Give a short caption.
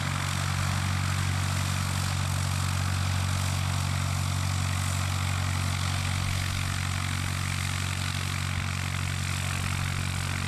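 Light propeller aircraft's piston engine running steadily.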